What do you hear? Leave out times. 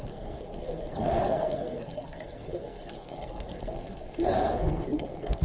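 Muffled underwater water noise heard below the surface, a low churning wash.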